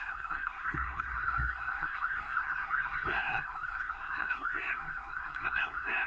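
Police siren sounding in a fast yelp, a high tone warbling up and down about six times a second without a break.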